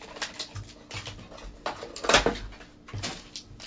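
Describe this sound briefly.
Cardboard trading-card box being handled and opened.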